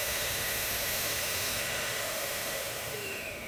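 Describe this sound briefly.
Eureka Forbes 800-watt handheld vacuum cleaner running steadily with a high motor whine, its nozzle held against an air purifier's grille.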